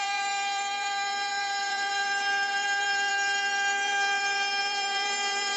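The 1.5 kW spindle of a CNC wood router whines steadily while a 6 mm two-flute conical cutter mills through solid wood along a contour, taking 3 mm per pass.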